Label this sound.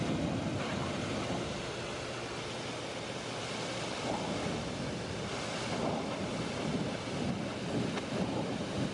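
leaf blower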